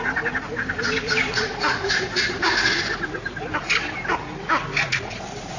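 Vervet monkeys giving alarm calls: a rapid stuttering chatter broken by many short, sharp barks.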